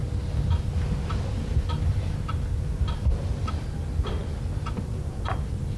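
A clock ticking steadily and faintly, a little under two ticks a second. A soft knock comes about three seconds in and a sharper click about two seconds later, as chess pieces are set down on the board.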